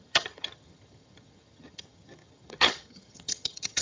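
Fingers pressing and smoothing a tape strip over a folding phone's hinge: a few sharp light taps, a short scraping rustle a little before three seconds in, then a quick run of small clicks near the end.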